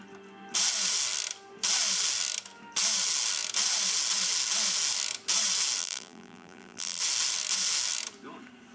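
Airsoft electric gun (AEG) gearbox, split open, firing in bursts: the motor and gears cycle in five runs, most about a second long and one of about two and a half seconds, with short pauses between. The trigger is only partly pulled (short-stroked), the condition that lets the trigger contacts arc.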